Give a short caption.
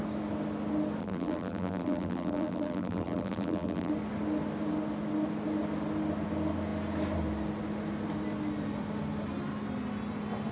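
Cabin sound of an AKSM-321 trolleybus under way: the electric traction drive whines over a steady hum and road noise.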